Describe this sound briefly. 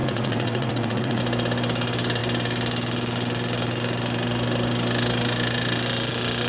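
Derritron DVS-50 electrodynamic vibration shaker driven from its amplifier in manual mode.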